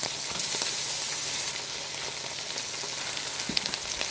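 Diced onion, garlic and peas and carrots sizzling steadily in melted butter in a pan, cooking down, with a few light clicks.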